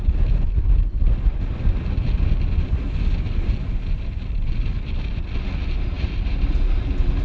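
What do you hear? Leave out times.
Strong storm wind on the microphone, a heavy steady rumble, over choppy water splashing around a kayak.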